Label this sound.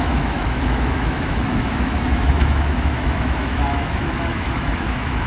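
tram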